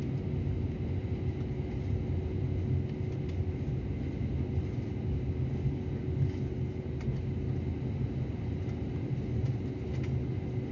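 Airliner cabin noise while taxiing: a steady low rumble from the jet engines and the wheels on the taxiway, with a constant hum over it.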